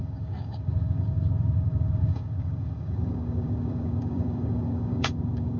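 Truck engine running, heard from inside the cab as a steady low rumble with a faint hum that drops to a lower pitch about three seconds in. A single short click near the end.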